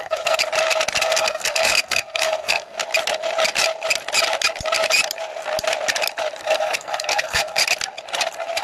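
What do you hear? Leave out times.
Steel shaft being turned by a cutting tool on a motor-driven turning rig: a steady motor whine with a dense scraping crackle from the cut.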